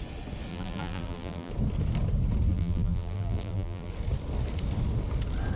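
Wind buffeting the microphone and the tyre rumble of a road bike riding on Panaracer GravelKing SK gravel tyres, with scattered small clicks from the surface. The noise gets louder about one and a half seconds in.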